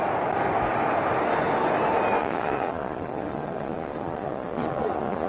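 Steady crowd noise from a cricket ground's stands, heard through a TV broadcast. It eases a little about halfway through and builds again near the end, where there is a faint crack of bat on ball as the batsman plays his shot.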